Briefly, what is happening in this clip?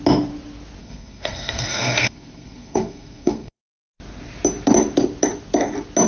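Bursts of quick taps, knocks and clicks of small objects being set down and moved on a tabletop, with softer stretches of a glass dip pen scratching on notebook paper. Short spells of dead silence break in abruptly between some bursts.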